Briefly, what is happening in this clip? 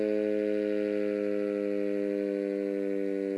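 Sentry 3V8 electromechanical outdoor warning siren winding down, its tone sliding slowly and steadily lower in pitch as it grows fainter.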